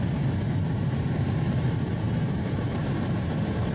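Rocket engine firing on a horizontal static test stand: a loud, steady, low rushing noise.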